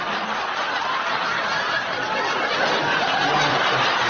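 Many people laughing together at a steady level, the dense chuckling of a comedy laugh track.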